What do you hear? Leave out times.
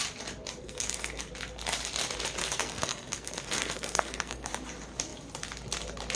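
Jewellery packet being opened by hand, its packaging crinkling and rustling in quick irregular crackles.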